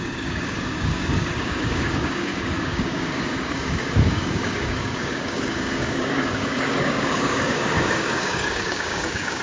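A vehicle engine running steadily, with wind buffeting the microphone in irregular low gusts.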